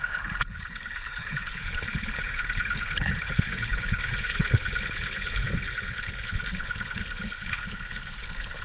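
Muffled underwater sound picked up by a spearfisher's camera while swimming over a reef: irregular low rumbling and thuds of water moving against the camera, under a steady, slightly wavering high whine.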